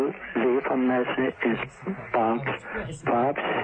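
A man's voice speaking in a recorded telephone message, thin and narrow as heard through a phone line.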